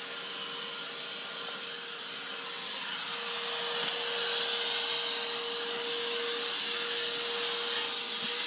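Black & Decker BDH2000L 20-volt lithium-ion cordless hand vacuum running steadily while picking up debris from a wood floor: an airflow hiss with a constant motor whine, growing a little louder about three and a half seconds in.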